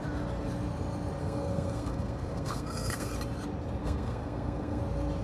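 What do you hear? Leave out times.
Metal spatulas scraping across the frozen steel plate of a rolled ice cream griddle, working the ice cream base.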